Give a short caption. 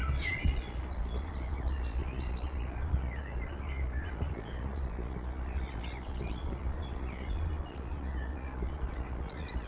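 Outdoor ambience: a steady low rumble, like wind on the microphone.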